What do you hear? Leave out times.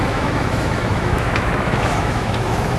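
Steady outdoor background noise: a low engine hum, as from idling outboard motors, under a faint murmur of distant voices.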